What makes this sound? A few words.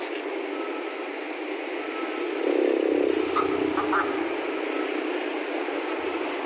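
road traffic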